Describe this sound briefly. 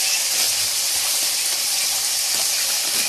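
Plastic rubbish bag crinkling and crackling as kittens dig and rummage inside the bin, a steady crackly hiss with faint scattered clicks.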